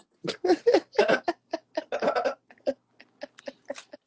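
A man laughing hard in a run of short bursts. The laughter is loudest in the first half, then breaks into sparser short bursts.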